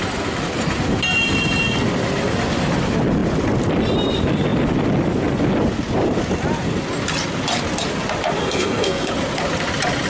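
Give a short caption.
Busy roadside street sound: background chatter and traffic with a few short horn toots.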